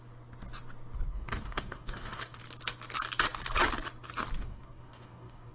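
Hands handling chrome trading cards, which rustle and crinkle in several short bursts as they slide against each other, over a steady low hum.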